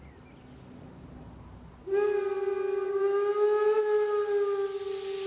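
Steam locomotive whistle: one long blast at a single steady pitch, starting about two seconds in and holding for about three and a half seconds, then a short second blast. As the whistle ends, steam starts to hiss from the locomotives' open cylinder cocks.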